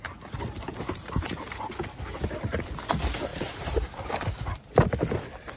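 Irregular footsteps, paw scuffs and rustling of big mastiff-type dogs and a person moving over fallen logs and through ferns on a forest trail, with a louder thump about four and a half seconds in.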